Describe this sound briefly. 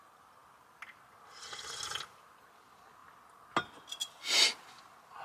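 Water pouring or splashing in four short bursts.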